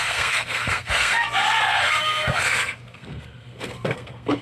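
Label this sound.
trowel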